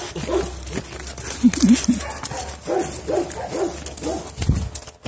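Puppy whining and yipping in a string of short, arching calls, with three lower calls about one and a half seconds in. A single thump sounds near the end.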